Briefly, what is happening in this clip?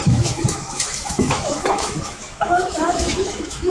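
Bible pages being leafed through: a run of soft, irregular paper rustles and flicks, with faint voices murmuring.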